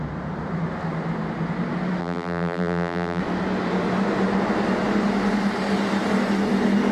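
A vehicle engine running steadily with a low hum, getting gradually louder, then cutting off suddenly near the end.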